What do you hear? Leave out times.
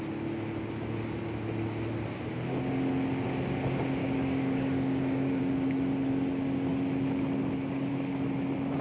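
Sea-Doo personal watercraft engine running under way and picking up speed in steps.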